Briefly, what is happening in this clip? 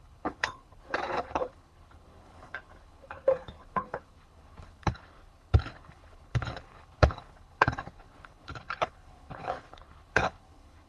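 A hand digging tool chopping and scraping into stony soil.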